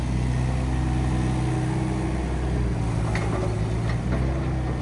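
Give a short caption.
2021 Takeuchi TB216 mini excavator's diesel engine running steadily while the machine is driven and works its arm and blade; the engine note shifts a few times as it goes.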